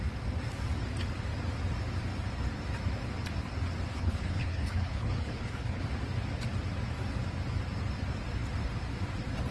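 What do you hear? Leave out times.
Steady low rumble of background noise, with a few short clicks and taps from eating by hand at a tray of food.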